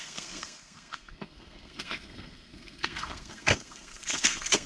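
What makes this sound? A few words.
footsteps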